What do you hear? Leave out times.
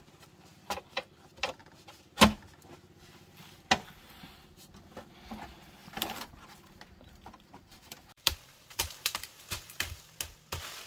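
A hammer driving a fence post into the ground at the foot of a bamboo fence.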